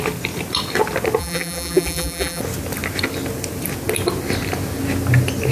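A person chewing a bite of homemade ice cream topped with grated chocolate: faint, irregular wet clicks and small mouth sounds.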